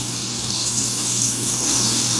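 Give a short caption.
Breaded pork cutlet deep-frying in a tiny pot of oil: a steady sizzle.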